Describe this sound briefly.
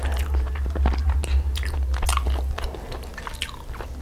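Close-miked chewing and biting of tandoori chicken: many short wet mouth clicks, with the roasted chicken pulled apart by hand in the later part.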